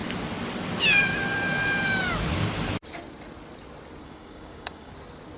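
A cat meows once: a single long call starting about half a second in, holding its pitch and then dropping at the end. A steady background hiss cuts off suddenly about two and a half seconds in.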